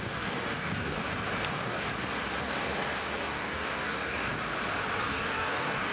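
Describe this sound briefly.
Steady rushing of water welling up from a water main ruptured during pile driving.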